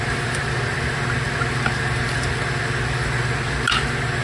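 Small parts being handled on an aluminium transmission valve body, giving light clicks: one sharp click about three and a half seconds in and two more near the end, over a steady low hum.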